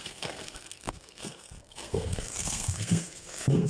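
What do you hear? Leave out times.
Thin plastic shopping bag crinkling and rustling as groceries, including a plastic-wrapped loaf of bread, are lifted out of it, with one sharp knock late on.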